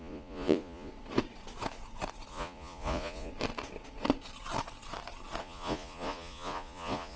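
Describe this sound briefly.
Crunching and chewing of powdery frost ice, many sharp irregular crunches.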